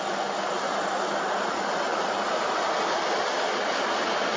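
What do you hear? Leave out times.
Heavy trucks passing: the engine and tyre noise of a MAN TGS tractor unit hauling an excavator on a lowboy trailer, growing louder as it approaches.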